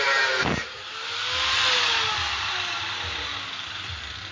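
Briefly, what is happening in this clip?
Angle grinder cutting through a steel rectangular tube, a loud grinding whine.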